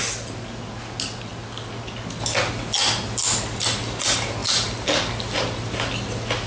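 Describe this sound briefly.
Close-up mouth sounds of eating with the hands: wet chewing and lip smacks.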